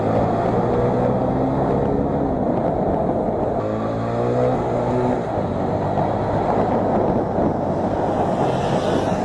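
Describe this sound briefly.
Bajaj Pulsar 200's single-cylinder engine accelerating, heard from the rider's seat: the revs climb and drop back several times as the gears are shifted up, between stretches of steady engine drone, with heavy wind rush over the microphone.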